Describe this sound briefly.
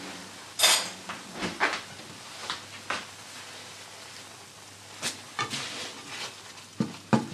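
Black plastic slotted spatula stirring and scraping scrambled eggs and tomatoes in a non-stick frying pan, a string of quick irregular clicks and scrapes over a light sizzle.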